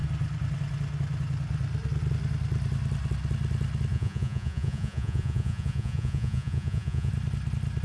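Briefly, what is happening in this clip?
Moto Guzzi Le Mans racing motorcycle's air-cooled transverse V-twin running steadily through open racing silencers, a deep, even pulsing.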